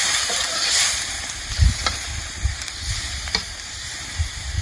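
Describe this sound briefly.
Potatoes cooking in broth in an iron pan over a wood fire.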